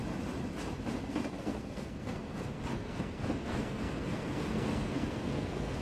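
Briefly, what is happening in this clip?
Freight train's gondola cars rolling past, a steady loud rumble of steel wheels on rail with a running clickety-clack over the rail joints.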